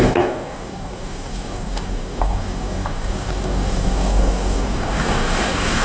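Broth simmering in a pan over a lit gas burner, a steady low noise, with a couple of short knocks about half a second in.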